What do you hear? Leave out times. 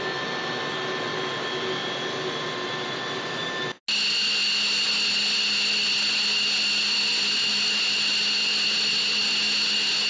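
Steady high-pitched turbine whine and hiss of an F-15C Eagle's twin F100 turbofan engines running on the ground.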